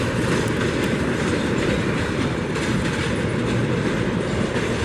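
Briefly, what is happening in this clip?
Freight gondola wagons rolling slowly past behind a TGM6D diesel-hydraulic shunting locomotive, with a steady clickety-clack of wheels over the rail joints.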